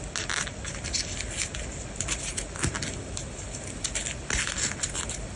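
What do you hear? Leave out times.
A leather watch strap being pulled through its metal pin buckle and fastened on a wrist: irregular rustling of leather against skin and small sharp clicks of the buckle.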